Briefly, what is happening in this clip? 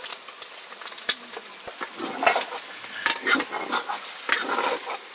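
Irregular crackling and sharp clicks from a wood cooking fire with a pan on it, mixed with a metal fork clicking and scraping on an enamel plate of fried meat.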